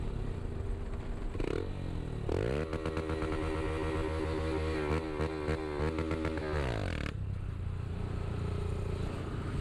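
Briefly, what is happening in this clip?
Honda motorcycle engine running hard, its pitch rising and falling over and over as the throttle is opened and closed, with a low rumble of wind and road underneath.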